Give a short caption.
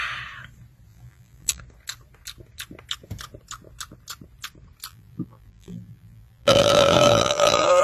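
A man belching loudly after gulping carbonated soda.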